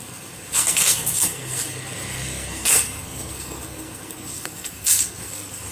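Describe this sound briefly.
Scattered sharp clicks and taps of hands working a laptop's touchpad and keys to shut it down.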